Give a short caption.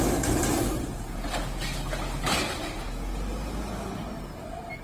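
Mack garbage truck's diesel engine running steadily, with several sharp air-brake hisses as the truck stops and moves along the curb.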